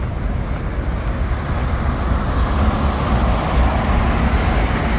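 Road traffic noise over a steady low rumble, with a vehicle's tyre noise building to a peak about halfway through and then easing off.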